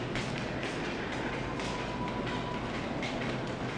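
Footsteps on a hard tiled floor, light taps at a walking pace, over a steady background noise.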